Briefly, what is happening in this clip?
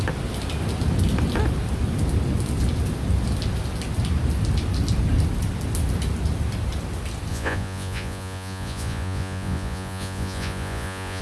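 Steady rain with many fine drop ticks, and thunder rumbling low.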